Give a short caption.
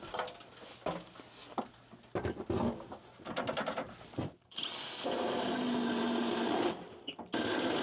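A few scattered knocks and handling clicks.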